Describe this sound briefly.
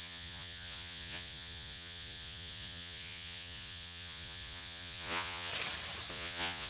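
Steady high-pitched drone of an insect chorus in the forest canopy.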